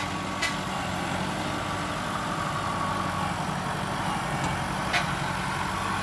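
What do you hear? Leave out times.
Turbocharged Kubota tractor's diesel engine working under load while blading sand.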